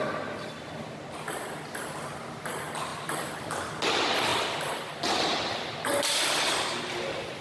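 Table tennis rally: the celluloid ball clicking off the bats and the table, ringing out in a tiled hall. Three louder hits about a second apart come in the second half.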